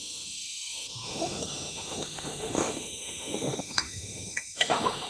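Steady, faint high-pitched chirring of insects, with a few soft clicks about three and a half to four and a half seconds in.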